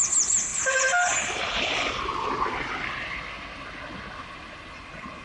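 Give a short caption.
Car horns tooting on a street.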